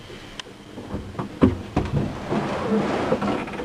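Several light knocks and clicks, one sharper knock about one and a half seconds in, then a stretch of rustling, from someone moving about in a bulldozer cab with no engine running.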